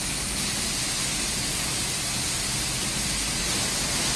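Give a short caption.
Steady hiss of air in a powder-coating booth during cleaning for a colour change: a compressed-air lance blowing down the booth floor, with the booth's extraction fan humming underneath.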